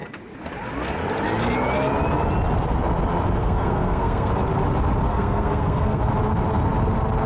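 Electric golf cart with a high-torque motor pulling away from a dead stop: a click, then a motor whine that rises in pitch for about two seconds and levels off at speed. Loud, steady wind noise on the microphone runs under it once the cart is moving.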